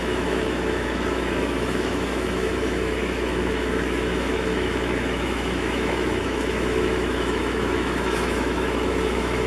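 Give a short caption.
Steady low drone of a passing container ship's engine, heard across the harbour water.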